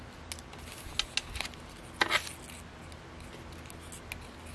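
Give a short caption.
Handling noise from a handmade paper journal being worked by hand: paper and binding cord rustling.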